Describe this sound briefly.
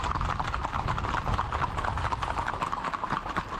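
Horses' hooves clip-clopping on hard ground in a fast, continuous patter of many overlapping hoofbeats from a group of riders.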